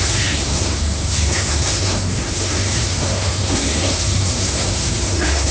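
Water spray nozzle on a hose hissing steadily as fish are rinsed under it, over a constant low hum.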